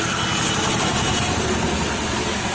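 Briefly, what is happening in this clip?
A motor vehicle's engine passing close by.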